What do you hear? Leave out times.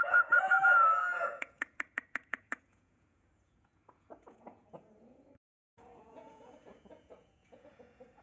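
Roosters crowing.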